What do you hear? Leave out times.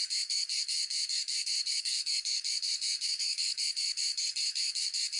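Crickets chirping.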